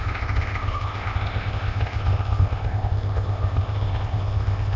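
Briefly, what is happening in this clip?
Yamaha R15 single-cylinder motorcycle engine idling steadily, a low even rumble.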